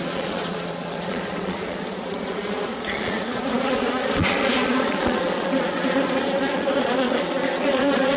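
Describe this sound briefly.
Honey bees buzzing around an open hive frame of a small nucleus colony.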